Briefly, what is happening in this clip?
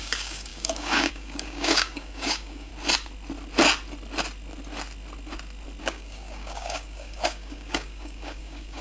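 Humidifier freezer frost being chewed and crunched close to the microphone.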